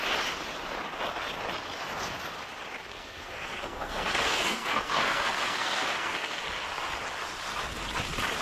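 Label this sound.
skis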